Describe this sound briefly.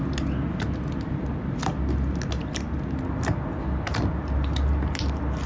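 Thick glossy slime squeezed and kneaded by hand, giving scattered sharp sticky clicks and pops.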